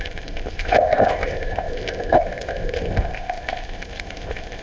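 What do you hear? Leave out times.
Water sloshing and gurgling, heard muffled through a GoPro's waterproof housing held underwater.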